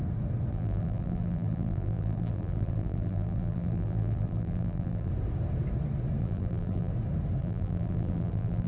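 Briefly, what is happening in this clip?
Steady low rumble inside an Airbus A380 flight deck on final approach, with airflow and engine noise at approach thrust.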